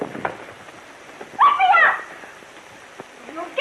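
Two people scuffling and grappling: a couple of knocks near the start, then short, high-pitched wordless cries and squeals about one and a half seconds in and again near the end, on a worn, noisy early sound-film track.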